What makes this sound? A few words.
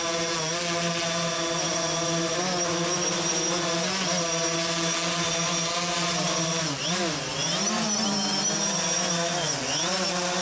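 drone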